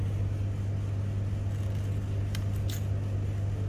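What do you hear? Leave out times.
Scattered clicks and knocks of a Toshiba e-Studio printer's fuser unit being handled as its heat roller is taken out: plastic housing and metal bearing parts knocking together.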